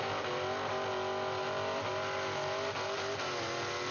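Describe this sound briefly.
Old Daimler sedan doing a burnout: its engine is held at high revs, the note wavering a little, over the hiss of the rear tyres spinning and smoking.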